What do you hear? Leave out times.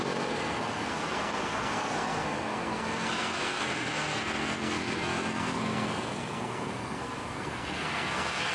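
Airbus A320neo's CFM LEAP-1A jet engines at takeoff power as it accelerates down the runway. The sound is a broad, continuous rushing noise that swells and fades several times.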